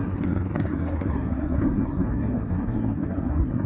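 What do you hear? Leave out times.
The tail of a large fireworks display: scattered crackles die away over a steady low rumble.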